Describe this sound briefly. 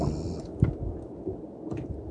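Microphone handling noise.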